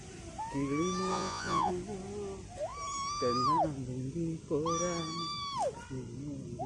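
Swing hangers squeaking on a metal swing set as it swings: a drawn-out, steady-pitched squeal that falls away at its end, repeating regularly about every two seconds with each swing.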